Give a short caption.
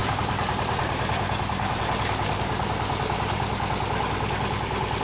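A septic tanker's engine running steadily at constant speed, a continuous drone while the tank's sludge is discharged.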